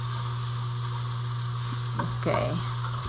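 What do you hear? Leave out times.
Sliced bell peppers and onions sizzling in a metal skillet while being stirred with a silicone spatula, a steady frying hiss with a few stirring strokes.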